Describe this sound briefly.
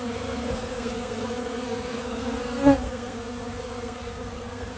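A swarm of honeybees buzzing steadily as they fly around and feed at an open pollen feeder, a continuous droning hum with a few brief louder blips.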